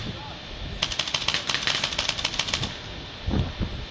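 Paintball marker firing: a single shot just after the start, then a rapid string of about twenty shots, about ten a second, for about two seconds.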